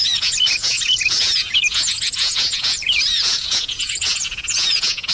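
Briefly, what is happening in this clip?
Dense, unbroken chattering of agitated sooty-headed bulbuls mixed with the high chirps of many small birds, a bird-trapping lure recording meant to draw wild birds in.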